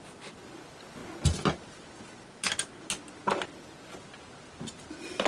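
Steel machine vise and tools handled on a workbench: separate metallic clicks and knocks as the vise is set up and tightened with a T-handle hex key, with a louder, longer clatter near the end.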